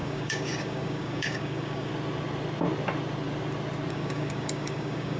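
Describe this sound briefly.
Induction cooktop humming steadily as it heats an empty enameled cast-iron Dutch oven, with a few light clicks and clinks of a small metal scoop.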